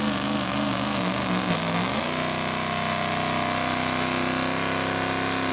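Turbo-diesel pickup engine running flat out under heavy load while pulling a weight-transfer sled. Its note wavers up and down for the first two seconds or so, then settles into a steady, slightly higher drone.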